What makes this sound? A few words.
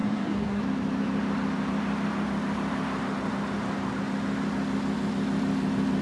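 sports car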